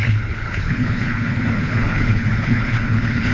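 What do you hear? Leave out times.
Snowboard running down a groomed slope: the board scraping over packed snow, with wind rushing over the action camera's microphone.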